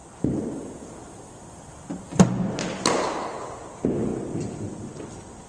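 Cricket bat striking a hard cricket ball with a sharp crack about two seconds in, followed a moment later by a second sharp knock, among three dull thuds of balls landing, all echoing in a large indoor hall.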